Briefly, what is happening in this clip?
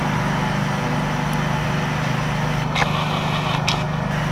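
Steady low hum over an even background hiss.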